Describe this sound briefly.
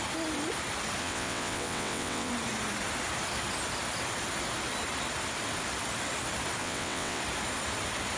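Steady rushing of a fast-flowing river running high after a day of hard rain.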